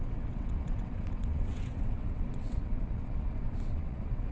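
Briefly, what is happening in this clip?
Steady low road and engine rumble of a moving vehicle, heard from inside it as it drives along.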